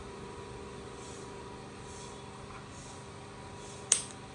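Two sharp clicks of a plastic flip-top cap on a micellar water bottle, one at the very start and one about four seconds in, over a steady low background hum.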